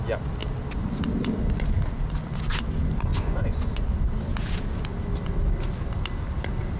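Pickleball paddles striking a hard plastic ball in a quick volley exchange: a run of sharp pops about every half second to second, with the ball bouncing on the hard court in between. A low rumble of wind on the microphone runs underneath.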